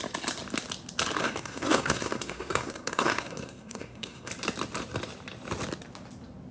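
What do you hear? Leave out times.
Foil wrapper of a trading-card pack being torn open and crinkled by hand.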